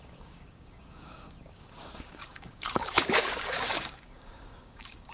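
Hooked channel catfish thrashing at the surface beside a kayak, splashing hard for about a second and a half starting roughly three seconds in.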